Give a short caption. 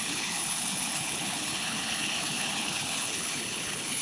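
Lockheed Hercules' four Allison T56 turboprop engines running on the ground with the propellers turning: a steady, even turbine and propeller noise.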